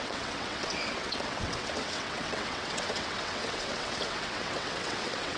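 Steady rain on the roof of an Outwell Concorde L inflatable tent, heard from inside, with scattered taps of single drops. The roof fabric has soaked through and is leaking, which the owner takes for a flysheet needing a coat of water repellent.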